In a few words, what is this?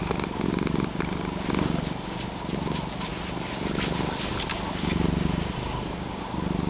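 cat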